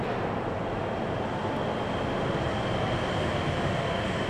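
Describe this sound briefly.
A Nippori-Toneri Liner 300-series rubber-tyred automated guideway train running past close by on a curve, with a steady rumble of tyres and running gear.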